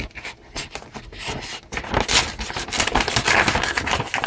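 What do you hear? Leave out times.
A yellow paper mailing envelope being torn open and crinkled by hand: irregular rustling and ripping of paper.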